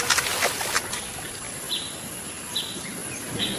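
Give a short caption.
Rainforest ambience.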